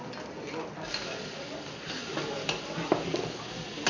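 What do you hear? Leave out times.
Metal spatula scraping and knocking against a steel wok while ground chili paste sizzles in hot oil, stir-fried over a gas flame. The strokes come irregularly.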